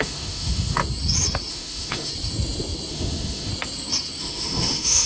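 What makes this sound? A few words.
cooking gear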